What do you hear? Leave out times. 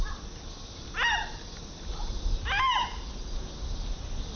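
Animal-like cries.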